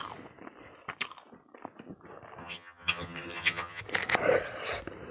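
A person eating close to the microphone: biting and chewing with scattered sharp crunchy clicks and mouth smacks, busiest in the last couple of seconds.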